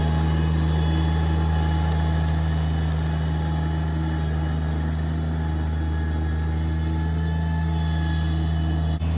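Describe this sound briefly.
Bobcat MT85 mini track loader's diesel engine running steadily with a deep, even hum while the loader drives with a loaded bucket.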